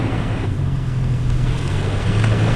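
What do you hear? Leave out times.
A 2017 Toyota Tacoma TRD Off-Road pickup's engine working as it drives through soft sand, its pitch rising and falling with the throttle.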